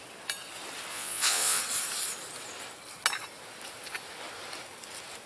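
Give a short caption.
Small wood campfire crackling under a lidded metal canteen cup of water heating toward a boil.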